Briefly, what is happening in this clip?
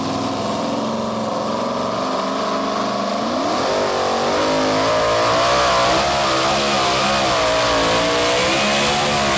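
Supercharged engine of a modified two-wheel-drive pulling truck idling on the hitch.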